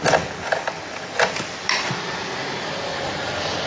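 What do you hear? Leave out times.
Irregular clicks and light taps of a small screwdriver and tweezers on screws in a laptop's plastic bottom cover, with quieter handling noise between, as stuck screws are worked loose and lifted out.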